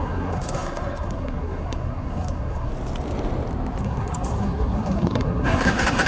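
Keeway Superlight 125's single-cylinder engine running low and steady, joined about five and a half seconds in by a dense metallic jangling rattle.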